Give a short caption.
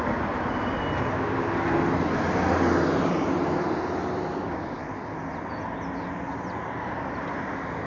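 Road traffic on a city street.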